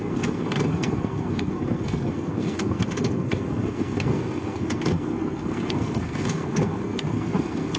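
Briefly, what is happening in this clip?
Fishing boat's inboard engine running steadily, driving a deck capstan that hauls in rope, with scattered clicks and creaks of the rope on the wooden drum.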